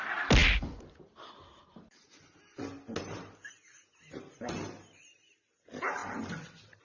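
Dogs barking: one loud bark about half a second in, then three shorter bursts of dog vocalizing, about one and a half seconds apart, as two huskies spar face to face.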